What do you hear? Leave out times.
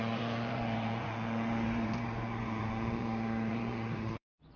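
Gas backpack leaf blower engine dropping toward idle.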